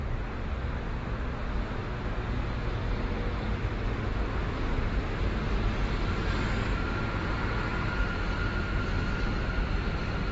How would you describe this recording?
Night walk in the road, Traffic Sound, Please turn up the volume, Binaural recordings, Zoom H4n+ Soundman OKM II